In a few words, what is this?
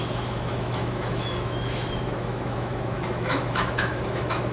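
room tone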